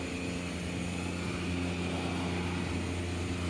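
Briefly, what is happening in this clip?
Self-serve car wash high-pressure wand spraying, over the steady hum of the wash pump; the hum shifts pitch slightly a couple of times.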